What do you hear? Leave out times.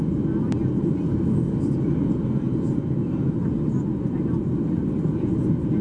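Steady cabin noise inside a Boeing 737-800 airliner during its descent: the CFM56 engines and the airflow over the fuselage make a constant low rumble that holds an even level throughout.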